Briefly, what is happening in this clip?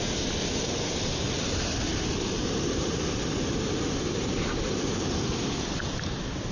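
Steady rushing of a large waterfall close to the microphone: a dense, even noise that drowns out everything else.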